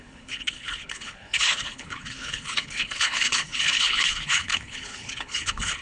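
A metal spoon beating eggs in a stainless steel bowl, making quick clinks and scrapes of metal on metal.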